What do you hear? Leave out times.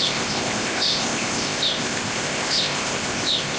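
Water running over rocks in a garden stream, a steady rush.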